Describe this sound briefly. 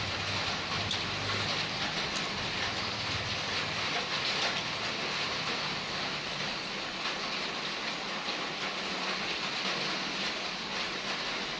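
Steady hiss of rain falling, with a few faint clicks and taps on top.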